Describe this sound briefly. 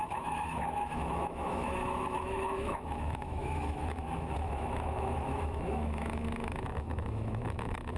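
Drift car's engine running as the car drives, its pitch rising and falling with the throttle.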